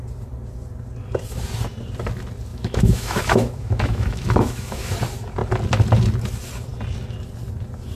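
Hands crumbling and rubbing clumps of homemade powder against the bottom of a kitchen sink: a gritty rustle for several seconds, with a few heavier knocks around three and four seconds in, over a steady low hum.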